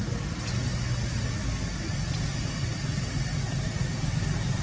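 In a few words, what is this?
vehicle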